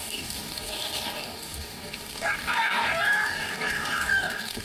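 A rooster crows once, starting about halfway through: a long held note that drops at the end.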